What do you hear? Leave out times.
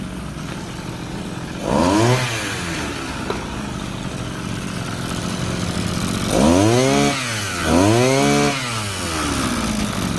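Mitsubishi TL261 brush cutter's small two-stroke engine idling and being revved with the throttle.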